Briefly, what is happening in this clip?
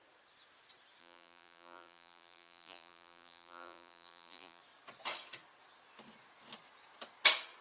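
A stalled Kubota MZ755 tractor stays silent, its engine not cranking. Only scattered small clicks and knocks around the cab are heard.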